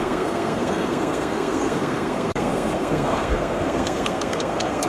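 Steady outdoor background hiss with faint, short high chirps scattered through it, and a quick run of sharp high ticks about four seconds in.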